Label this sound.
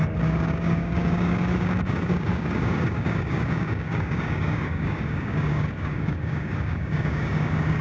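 motorcycle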